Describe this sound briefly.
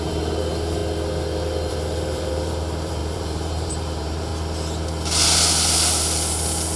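Bobcat T750 compact track loader's diesel engine running steadily.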